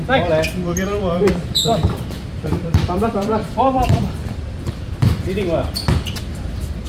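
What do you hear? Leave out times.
A basketball bouncing repeatedly on a hard outdoor court during live play: sharp, irregularly spaced bounces as players dribble and pass, with shouting voices between them.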